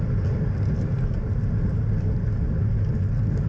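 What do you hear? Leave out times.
Steady wind and road rumble on a bike-mounted camera's microphone while the road bike rides along tarmac: a loud, low, even roar without pauses.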